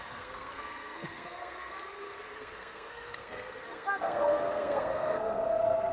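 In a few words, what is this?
zipline trolley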